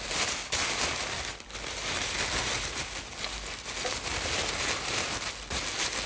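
White paper wrapping being handled and pulled open by hand, crinkling and rustling continuously, with brief pauses.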